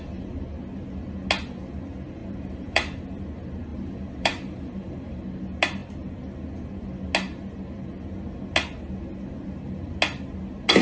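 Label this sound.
metronome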